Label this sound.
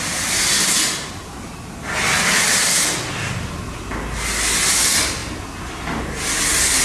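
chalk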